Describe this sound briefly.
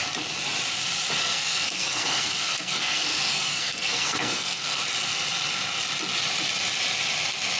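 Okra (bhindi) masala sizzling in a kadai as it is stirred with a spatula: a steady frying hiss with scattered scrapes and clicks of the spatula against the pan.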